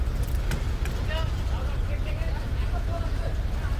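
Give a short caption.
Truck engine running with a steady low rumble, with faint voices in the background and a few light clicks.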